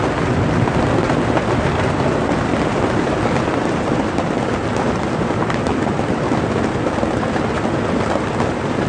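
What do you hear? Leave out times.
Steady rain heard from inside a tent, with scattered louder drops tapping.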